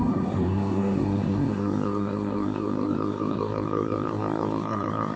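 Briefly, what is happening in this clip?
Road traffic crossing a bridge.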